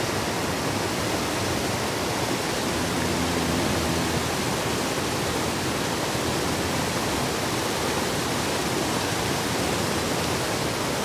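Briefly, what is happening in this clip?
Creek water pouring over a waterfall into a churning plunge pool.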